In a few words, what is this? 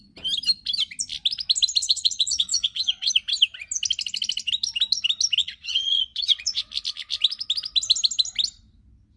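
goldfinch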